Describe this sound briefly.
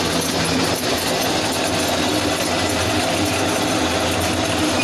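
Bamboo strip slicer machine running steadily as bamboo strips are fed through its rollers and slicing blades: a dense, constant clatter over a low hum.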